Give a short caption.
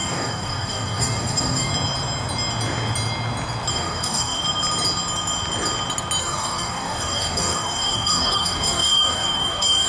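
Several cowbells on grazing cattle ringing and clanking in overlapping, irregular strokes as the cows move and feed.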